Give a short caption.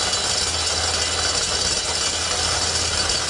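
Aluminium bar stock clanking as it is handled and clamped.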